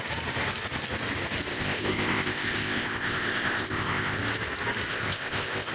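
Heavy rain falling steadily onto a wet street, an even hiss throughout.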